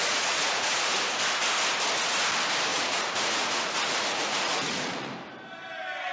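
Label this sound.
firecrackers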